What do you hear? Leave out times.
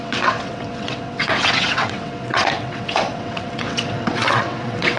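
A metal spoon clinking and scraping against a bowl in irregular knocks while diced raw chicken is mixed with soy sauce and spices for a marinade, over a steady hum.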